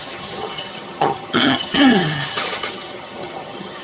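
A paper towel rubbing and wiping wet paint off a table surface, with a sharp tap about a second in. A short vocal sound comes around halfway.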